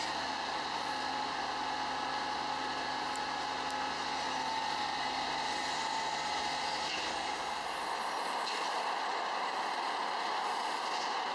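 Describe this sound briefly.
Hi-rail maintenance truck's engine running steadily.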